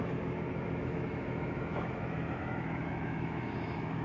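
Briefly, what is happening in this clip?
Tractor engine running steadily as it works a flooded rice paddy: a continuous drone whose upper tone dips and rises slowly now and then.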